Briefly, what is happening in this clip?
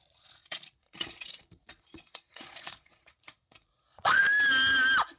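Rustling and handling noises.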